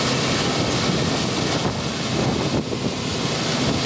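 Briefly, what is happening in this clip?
Laverda M310 MCS combine harvester running steadily under load while harvesting barley, its engine and threshing machinery making an even, continuous noise.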